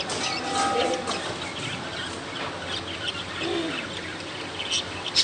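Several cockatiels chirping and chattering, many short high chirps overlapping, with a brief whistled note about half a second in.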